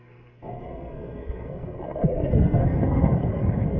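Muffled underwater noise picked up by the diver's camera, with gurgling and a few falling glides in pitch; it cuts in sharply after about half a second of near silence.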